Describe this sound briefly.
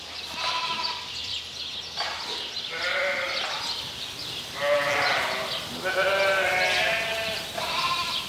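A flock of shorn ewes bleating.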